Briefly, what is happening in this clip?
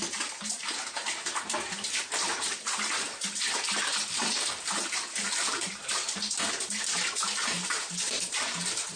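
Water from a central-heating circuit pouring out of an opened pipe connection into a bucket, splashing steadily with a regular low glugging pulse. The system is being drained so the expansion vessel can be swapped.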